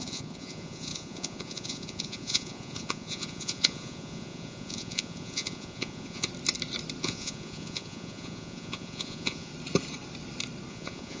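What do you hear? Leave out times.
Thin metal pry tool scraping and clicking against a smartphone frame as a glued flex cable is lifted away.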